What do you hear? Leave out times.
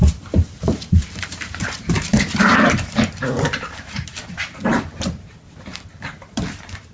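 Two wire fox terrier puppies play-fighting: scuffling and thumps on bedding and floor mixed with short puppy vocal sounds.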